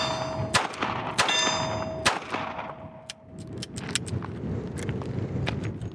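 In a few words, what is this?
revolver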